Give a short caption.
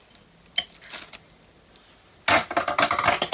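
Small clicks and taps with stretches of rustling from fly-tying tools and materials being handled.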